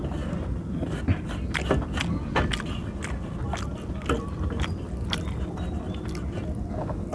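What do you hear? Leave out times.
Close-up eating sounds: fingers squishing and scraping rice against a brass plate, and chewing with many irregular sharp wet clicks.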